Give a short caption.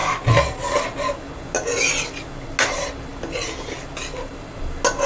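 A metal ladle scraping round the bottom of a metal kadai while stirring a watery curry, with several sharp knocks of the ladle against the pan.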